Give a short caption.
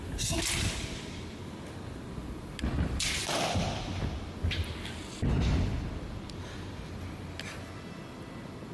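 Southern broadsword (nandao) routine: a string of thuds from feet stamping and landing on a carpeted floor, mixed with swishes of the broadsword blade cutting through the air, at irregular intervals with short pauses between moves.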